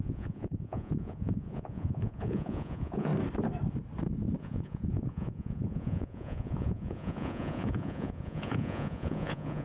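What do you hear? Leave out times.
Low wind rumble on the microphone with irregular knocks and rubbing, and a few faint snatches of voice.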